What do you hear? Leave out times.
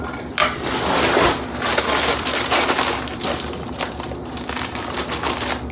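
Plastic poly mailer bag crinkling and rustling in irregular bursts as it is handled and opened and a garment pulled out, with a few sharp crackles.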